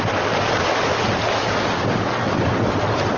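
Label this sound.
ocean waves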